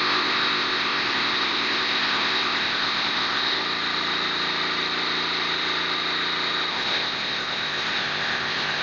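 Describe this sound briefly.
163 cc single-cylinder four-stroke spark-ignition engine of a prototype range extender running steadily at about 3,400 rpm through a motorcycle muffler. It drives a belt-driven alternator that is charging a 48 V electric vehicle's battery.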